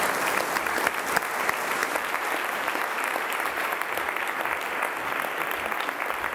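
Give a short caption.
An audience applauding.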